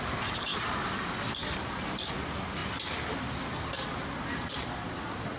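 Kitchen utensils clicking, a short sharp tap roughly every second, over steady background noise.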